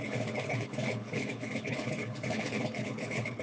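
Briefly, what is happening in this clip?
A car engine running steadily, with a fast, even train of pops from the exhaust.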